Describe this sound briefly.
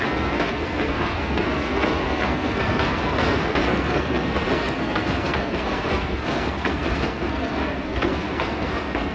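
Steam-hauled freight train rolling past.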